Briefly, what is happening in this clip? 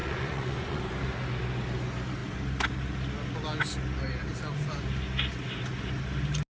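Koenigsegg One:1's twin-turbo V8 running steadily at low revs, heard from inside the cabin, with a few sharp clicks and knocks.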